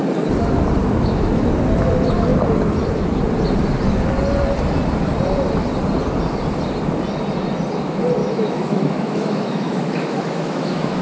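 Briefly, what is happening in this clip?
City street ambience.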